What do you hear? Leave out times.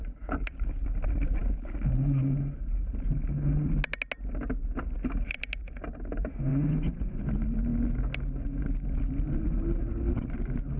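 Wind buffeting a bike-mounted action camera's microphone and tyres rumbling over a gravel track while riding.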